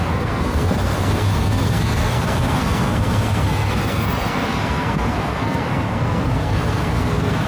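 Street traffic noise: a steady low engine rumble of passing vehicles.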